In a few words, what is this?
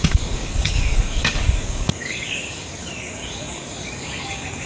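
chopping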